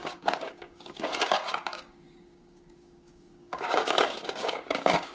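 Drone propellers and their packaging being handled and unpacked: a run of small clicks and rustles, a pause of about a second and a half in the middle, then more rustling and clicking.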